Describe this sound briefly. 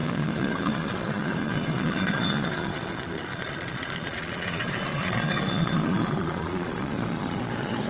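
Passenger train coaches rolling past as the train pulls out of the station, their wheels rumbling on the rails. The noise swells and fades in waves as each coach goes by.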